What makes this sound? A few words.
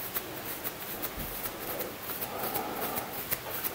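comb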